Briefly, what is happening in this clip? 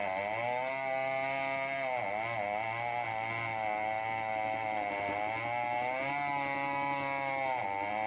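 New West 070 two-stroke chainsaw with a 36-inch bar ripping a coconut palm log lengthwise at full throttle.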